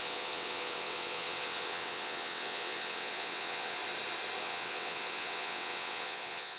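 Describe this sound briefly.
Belt grinder with a partially worn 120-grit belt grinding the steel edge of a Shun cleaver in full-length passes to take out edge chips.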